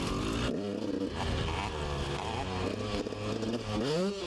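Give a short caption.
KTM 125 SX two-stroke single-cylinder engine being ridden hard, its revs climbing and dropping again and again with throttle and gear changes, with knocks and clatter from the bike over bumps.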